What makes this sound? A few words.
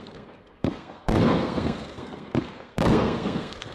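firework cake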